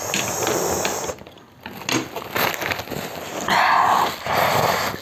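Close eating and drinking noises: chewing, sipping and a few small clicks. About three and a half seconds in comes a short, loud blow into a tissue, a runny nose from very hot chili noodles.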